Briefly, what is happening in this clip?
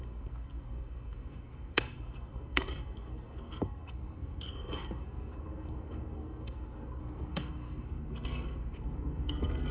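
Metal spoon clinking and scraping against a ceramic soup bowl while a person eats and chews soup.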